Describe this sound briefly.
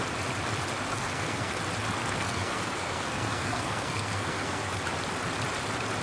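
Flowing water: a stream rushing steadily and evenly, with no breaks.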